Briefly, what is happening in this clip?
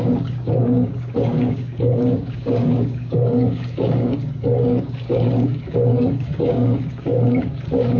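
Consul 16 kg top-load washing machine agitating a full load of bedding in deep water.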